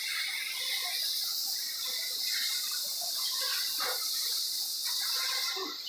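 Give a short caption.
1/8-scale electric RC buggies racing.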